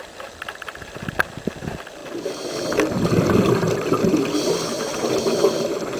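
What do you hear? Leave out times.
Shallow seawater sloshing and lapping around a diver wading in, with a few sharp knocks.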